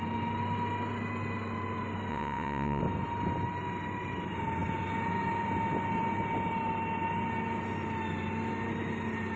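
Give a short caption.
Diesel engine of a SANY STG190C-8S motor grader running steadily under load as it pushes clay, with a constant high whine over the engine note.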